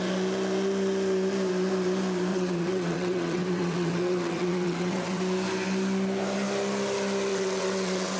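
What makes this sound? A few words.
diesel truck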